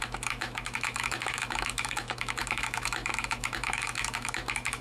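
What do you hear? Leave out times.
Custom Corgi65 mechanical keyboard with lubed Tecsee Blue Velvet linear switches, an aluminium plate, case foam and PBT keycaps, typed on quickly and steadily.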